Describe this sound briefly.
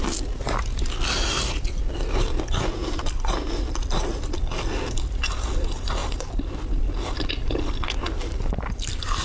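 Close-miked crunching of hard frozen ice: teeth biting and chewing through blocks of flavoured ice in a continuous, dense run of sharp cracks and crunches.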